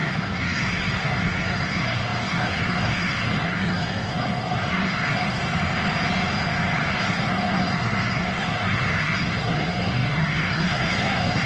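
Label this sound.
motor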